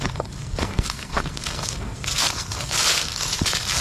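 Footsteps crunching on dry fallen leaves and dirt, an uneven run of crackling steps, with a few louder crunches in the second half.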